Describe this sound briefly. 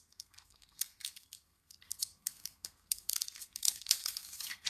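Plastic packaging film crinkling as it is pulled off a new phone.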